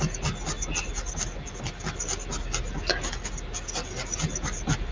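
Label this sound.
felting needle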